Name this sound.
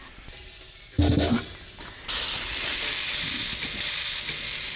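smoker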